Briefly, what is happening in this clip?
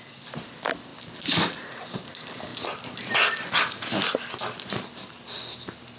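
Boxer dog making short noisy breaths and small vocal sounds as it squirms on the bed covers. It comes as a string of brief bursts.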